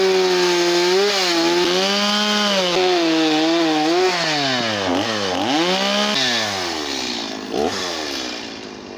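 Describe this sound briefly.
Gas two-stroke chainsaw cutting into a wooden log to carve curves.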